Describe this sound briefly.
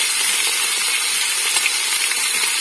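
Pieces of chicken frying in hot oil under a glass lid: a steady sizzle with scattered faint pops. The chicken went into the oil wet from washing, which makes it spit.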